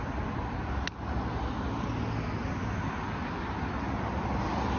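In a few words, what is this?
traffic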